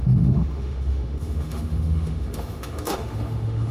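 Plastic cling wrap being pulled from its box and pressed around a cut cabbage half, with a few sharp crackles of the film. A low steady hum runs underneath.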